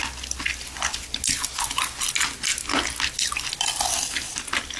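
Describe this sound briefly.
Close-miked chewing of raw Spanish mackerel sashimi wrapped in seasoned laver with mustard-leaf kimchi: a dense run of small clicking mouth sounds.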